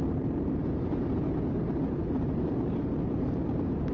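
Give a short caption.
Airliner cabin noise from a window seat: the steady, loud roar of the jet engines and airflow, with a low hum underneath, as the plane descends on approach to land.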